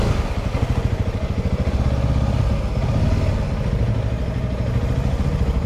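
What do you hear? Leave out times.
Honda CRF300 Rally's single-cylinder engine running at low revs with a steady, even low beat as the motorcycle rolls slowly along.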